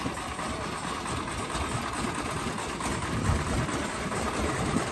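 Steady low engine rumble with uneven swells, like motor vehicles running close by.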